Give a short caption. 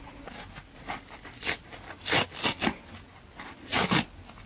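Dry kitchen sponge's soft pink foam torn by hand into small chunks.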